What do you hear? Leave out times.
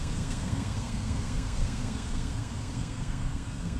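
Inside a moving city bus: steady low rumble of the bus's engine and running gear with an even hiss of tyres on a wet road.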